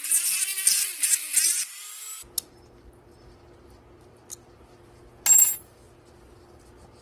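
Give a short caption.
Dremel rotary tool whining at high speed as its bit works the cast aluminum bronze knife guard, the pitch sagging and wavering in places under load.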